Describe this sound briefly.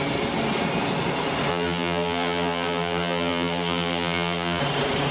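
E-2C Hawkeye's twin Allison T56 turboprop engines running steadily at ground power with the propellers turning, a high whine over a constant rushing drone.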